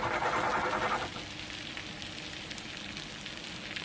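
Grated potato rösti sizzling in a nonstick frying pan, its uncooked side just turned down onto the hot pan to brown. The sizzle is louder for about the first second, then settles to a steady, quieter crackle.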